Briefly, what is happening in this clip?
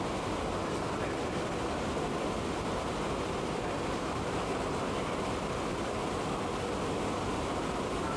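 Subway-station escalator running, heard while riding it: a steady, even mechanical noise from the moving steps and drive, unbroken throughout.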